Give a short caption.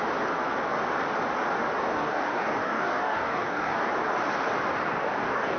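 Small waterfall pouring over rocks into a pool, heard up close as a loud, steady rush of falling water.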